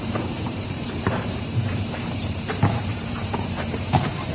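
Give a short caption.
A steady, high-pitched chorus of insects runs throughout, over scattered thuds of a basketball bouncing on an asphalt court, shoe scuffs and a few brief shouts from players.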